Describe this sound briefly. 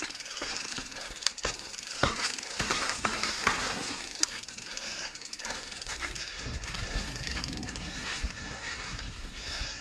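Giant Reign Advanced Pro 29 enduro mountain bike rolling over slickrock.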